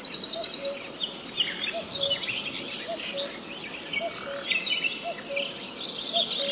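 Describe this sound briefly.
Nature ambience.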